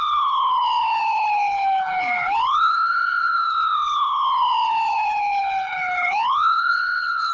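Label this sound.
siren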